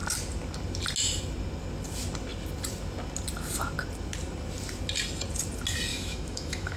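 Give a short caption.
Spoon clinking and scraping against a bowl in short, irregular clicks as soup is eaten rapidly.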